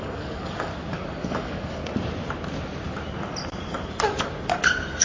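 Table tennis rally: the plastic ball clicks sharply off the rubber-covered paddles and the table, back and forth, with the hits louder after about four seconds. A few short squeaks near the end, typical of players' shoes on the court floor.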